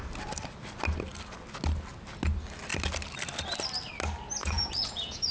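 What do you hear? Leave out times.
A piece of firewood knocking a steel pin into the replacement copper head of a Snow Peak peg hammer: a series of sharp, irregular knocks of wood on metal.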